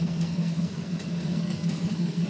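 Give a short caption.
Inside a Stadler Regio-Shuttle diesel railcar under way: a steady low engine drone mixed with wheel and track rumble.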